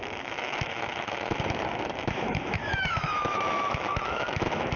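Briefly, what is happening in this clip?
Fireworks display.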